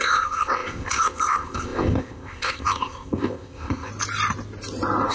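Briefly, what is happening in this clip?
Metal spoon scraping and scooping soft, snowy freezer frost, with irregular short crunching scrapes.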